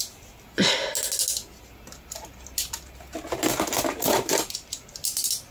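Small scissors snipping and scraping at the packing tape on a cardboard box, in a few short runs of quick sharp clicks.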